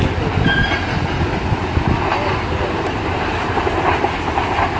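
Train running past on the track, its wheels clattering over the rail joints with a steady rumble and a brief faint high squeal about a second in.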